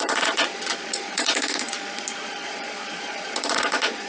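A hammer tapping a nail in quick flurries of light, rapid strikes to punch holes for wire in a small plate. There are three flurries: one at the start, one about one and a half seconds in, and one near the end.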